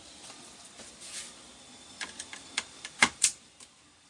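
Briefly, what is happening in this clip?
Hand tools and a small circuit board handled against an induction cooker's plastic housing: light scraping.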